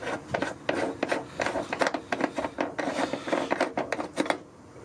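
Black plastic hose adapter being unscrewed by hand from a boat's waste pump-out deck fitting: a run of irregular rasping, clicking scrapes as the threads turn, easing off about four seconds in.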